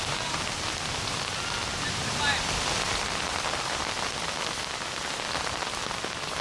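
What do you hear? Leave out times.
Steady hiss of running floodwater pouring through a washed-out road embankment.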